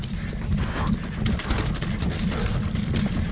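Specialized Kenevo Expert e-mountain bike rattling over rocks on a downhill trail, with irregular clicks and knocks from the Fox 40 fork, frame and drivetrain. A heavy wind rumble on the microphone runs underneath.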